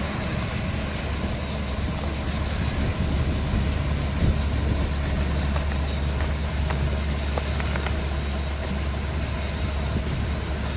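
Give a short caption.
Insects trilling steadily in a continuous high-pitched background chorus, over a low steady rumble.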